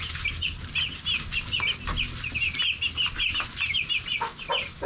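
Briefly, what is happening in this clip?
A brood of 10-day-old broiler chicks peeping constantly, many short high chirps overlapping without a break, over a low steady hum.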